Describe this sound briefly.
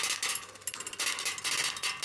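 Cyma CM032 M14 EBR airsoft electric rifle fired on full auto in long bursts, its BBs clattering rapidly against metal plate targets and knocking the plates down.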